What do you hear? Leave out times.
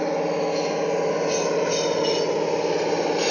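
Factory-fitted DCC sound decoder of a model Class 55 Deltic locomotive playing the Napier Deltic diesel engine sound through the model's small speaker, with little bass. In the first part the model coach wheels click and scrape on the rails as the coaches pass close.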